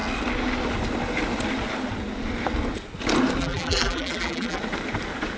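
Wind rushing over the microphone and the knobby tyres of an electric mountain bike rolling fast over a dry dirt trail, with small rattles and knocks from the bike over bumps.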